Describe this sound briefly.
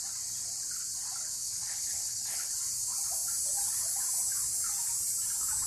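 Spring water trickling and burbling through a fieldstone channel, with a steady high hiss.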